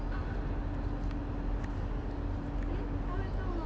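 Steady outdoor background rumble and hiss with a constant low hum tone, and faint brief voices about half a second in and near the end.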